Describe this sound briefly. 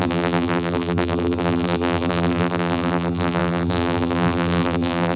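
Outdoor traffic hum.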